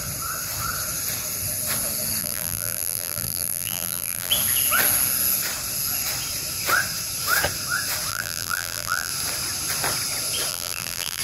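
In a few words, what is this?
bird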